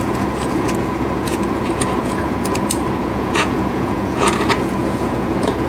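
Light clicks and taps of plastic minifigure parts being handled: a hairpiece pulled off and pressed back onto a figure's head, scattered irregularly over a faint steady room hum.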